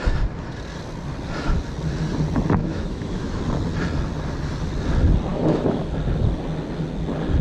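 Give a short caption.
Fat bike riding.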